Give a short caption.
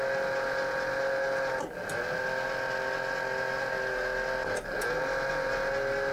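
Tiny electric motor and gearing of an N scale model road roller whining steadily.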